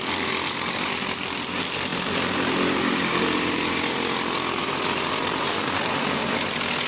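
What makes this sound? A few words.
race car engine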